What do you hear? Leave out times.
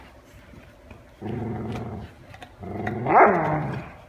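Dog growling in three drawn-out vocal bursts, the pitch sliding up and down.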